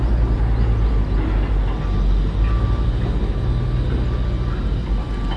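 Steady low outdoor rumble with faint short bird calls now and then.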